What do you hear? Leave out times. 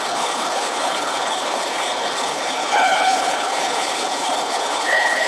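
A JR 313 series electric train standing at a station platform, its equipment running steadily, with scattered short tones over the hum.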